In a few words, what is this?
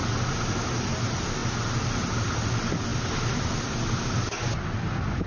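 background noise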